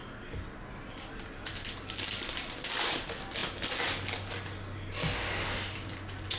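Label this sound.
trading cards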